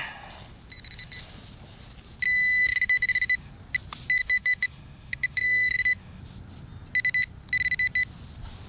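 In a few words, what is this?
metal detector pinpointer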